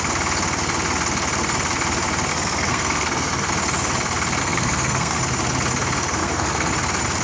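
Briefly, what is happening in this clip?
Sonalika tractor's diesel engine running steadily.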